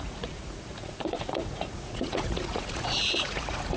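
Cast net being hauled in by its hand line: light water sloshing with a scattered series of soft knocks, and a brief high squeak about three seconds in.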